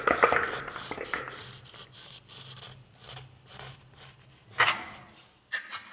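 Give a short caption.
Hand woodworking on wood.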